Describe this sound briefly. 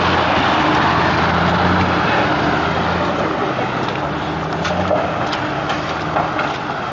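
Jeep WJ Grand Cherokee driving slowly through swamp water, engine running under a wash of splashing water from the tyres.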